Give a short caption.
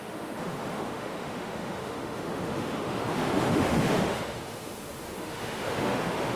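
Ocean waves breaking and washing up a shore.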